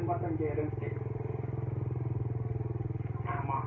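A small engine running steadily, a low drone with a rapid even pulse, under a man's speech at the start and near the end.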